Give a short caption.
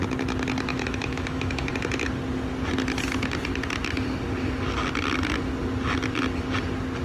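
Dry cornstarch crunching and squeaking in about half a dozen short crackly bursts, over a steady low hum.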